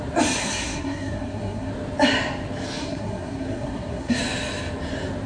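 A woman breathing hard from exertion during tricep dips, with three forceful exhales about two seconds apart.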